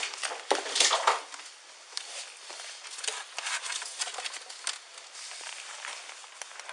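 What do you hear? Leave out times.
Handling noise on a police body-worn camera's microphone: irregular knocks, taps and rustling as the wearer moves and handles objects.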